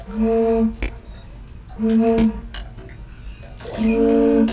wasserorchester, wasser orgel
H2Orchester des Mobilen Musik Museums - Instrument Wasserorgel - temporärer Standort - VW Autostadt
weitere Informationen unter